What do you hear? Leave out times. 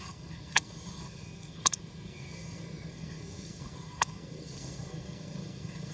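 Steady low outdoor rumble, with about half a dozen sharp clicks scattered through it.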